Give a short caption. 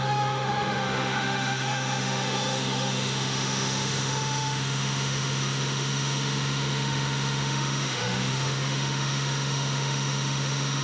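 A vehicle engine held at a steady, unchanging pitch.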